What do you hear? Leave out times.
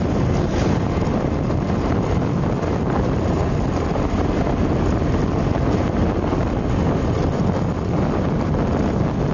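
Motorcycle cruising steadily on the open road: wind rushing over the microphone over the engine's steady running.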